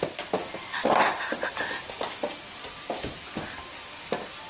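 A cat's cardboard box knocking and scraping across a hard tiled floor in a string of short, light bumps, with one louder thump about a second in.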